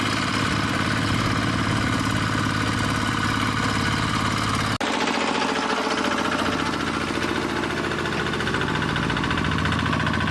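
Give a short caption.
Single-cylinder diesel engines of two-wheel walking tractors (power tillers) running steadily under load while hauling loaded trailers, growing louder as they come closer.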